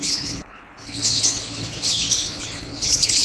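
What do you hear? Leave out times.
A group of caged small parrots, lovebirds among them, chattering with constant rapid high-pitched chirps and squeaks.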